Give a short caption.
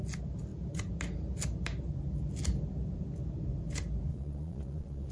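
Small irregular clicks and light scraping as a thin metal blade pries and scrapes grip tape and adhesive off a metal slider fidget's plate.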